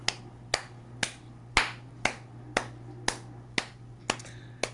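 A person snapping their fingers in a steady beat, about two snaps a second, ten snaps in all.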